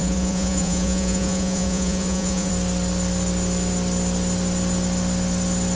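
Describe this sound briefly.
Steady electrical mains hum with a faint hiss, unchanging throughout, with no other sound.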